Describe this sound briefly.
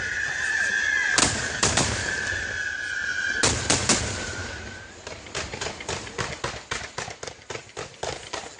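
Aerial fireworks display.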